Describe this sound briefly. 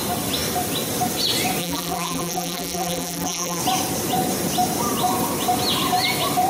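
Many birds chirping over a low background hiss.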